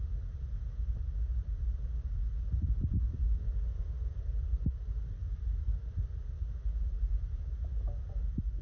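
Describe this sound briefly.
Handling noise from a phone in a waterproof case: a steady low rumble with irregular soft clicks and creaks of the case.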